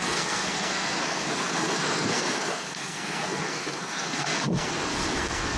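Small waves washing onto a sandy shore, with wind rushing over the microphone. A single dull thump about four and a half seconds in.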